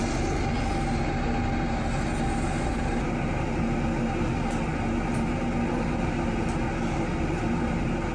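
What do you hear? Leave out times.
A steady mechanical hum with a constant low tone over an even rushing noise.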